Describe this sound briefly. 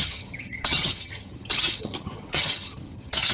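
A garden fork digging into dry, gravelly soil.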